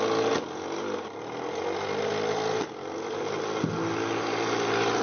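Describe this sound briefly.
Flywheel shooter's motor-driven flywheel spinning at a fixed speed: a steady mechanical hum with a pitched whine.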